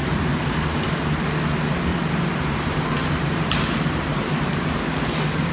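A steady low machine hum, like a running fan. It is broken by a few short, sharp slaps of hands striking and blocking, twice about three seconds in and twice near the end.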